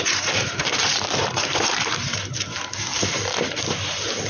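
Clear plastic sheeting over painted cloth crinkling and rustling as it is handled, with irregular small crackles.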